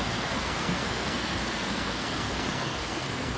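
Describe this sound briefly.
Small woodland stream in flood, its brown floodwater rushing fast over rapids: a loud, steady rushing noise.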